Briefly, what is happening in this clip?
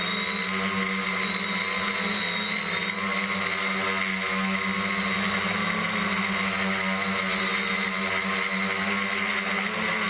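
Quadcopter's electric motors and propellers whining steadily, heard up close from a camera mounted on the craft, the pitch wavering slightly.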